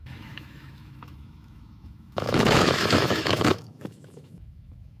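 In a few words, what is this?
forest ambience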